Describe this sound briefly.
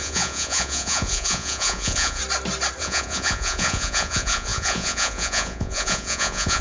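Japanese hand saw cutting through a timber joint piece in quick, even strokes along the marked ink line.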